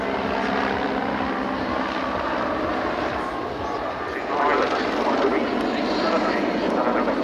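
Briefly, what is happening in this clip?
Agusta A109 military helicopter flying a display pass, its turbine engines and rotor running steadily.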